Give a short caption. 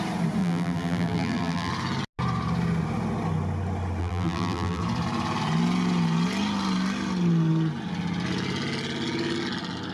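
Off-road truck engine revving under load, rising and falling in pitch as it tries to tow a stuck vehicle out of mud.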